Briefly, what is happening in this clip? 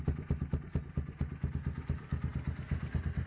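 Motorstar Z200 motorcycle engine idling through an aftermarket Akrapovic slip-on muffler and big elbow with no silencer insert fitted, a steady, rapid exhaust pulse.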